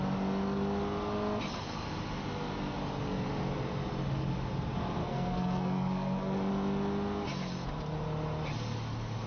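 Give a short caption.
Subaru Impreza's engine heard from inside the car under hard track driving, repeatedly revving up through the gears and dropping back under braking. Several short, sharp cracks cut in along the way.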